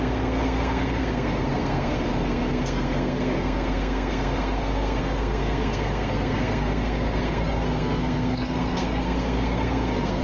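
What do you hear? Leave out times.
Scania CN270UB city bus heard from inside the passenger cabin: the engine and drivetrain running under way, with a steady low rumble and an engine note that climbs in pitch several times as the bus accelerates.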